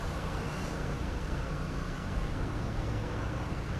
Nanzih District, Kaohsiung - Traffic Noise
Traffic Noise, Sony PCM D50